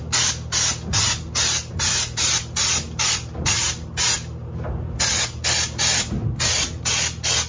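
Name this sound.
spray gun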